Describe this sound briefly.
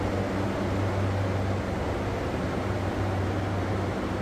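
Steady drone of a paint booth's ventilation fans running, a low hum under a broad rush of moving air.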